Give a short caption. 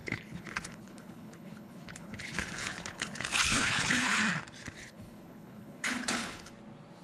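Plastic toy monster trucks handled in the hands: scattered clicks and rattles of plastic parts.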